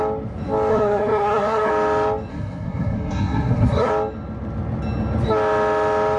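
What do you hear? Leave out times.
Nathan P3 three-chime locomotive air horn sounded in a string of blasts of different lengths.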